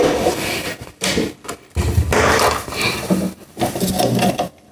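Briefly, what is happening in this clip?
Irregular handling noises: a string of knocks and rustles as cables and objects are moved on a workbench.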